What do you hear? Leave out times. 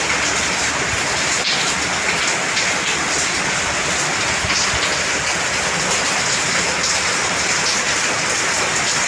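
Steady rain falling on foliage: an even hiss with scattered sharp ticks of single drops striking leaves, a few of them louder.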